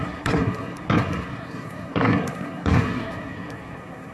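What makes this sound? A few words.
fireworks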